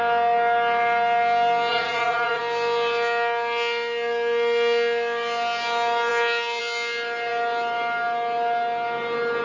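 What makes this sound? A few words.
warning siren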